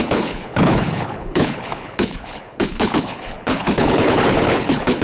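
Loud automatic gunfire in repeated bursts, with single shots and short strings at first and a long rapid burst about three and a half seconds in.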